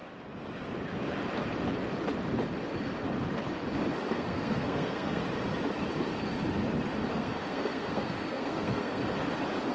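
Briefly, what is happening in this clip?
Train running noise heard from an open coach window behind class 37 diesel locomotive 37215: steady rumble of the train on the track with the diesel engine working.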